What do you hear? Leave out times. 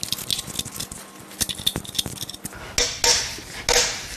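Ratchet wrench clicking as bolts are worked loose.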